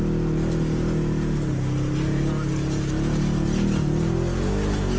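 Side-by-side UTV engine running under load as it climbs a rock slope, its pitch rising and falling a little with the throttle.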